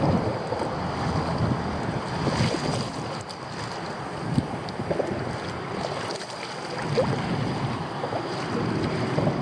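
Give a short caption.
Wind buffeting the microphone and choppy water lapping and slapping against a plastic sit-on-top kayak's hull, with frequent small irregular slaps and splashes.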